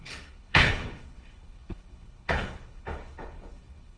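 A series of sharp knocks or bangs: a faint one just after the start, the loudest about three-quarters of a second in, another strong one about two and a half seconds in, then two lighter ones close together, each dying away quickly.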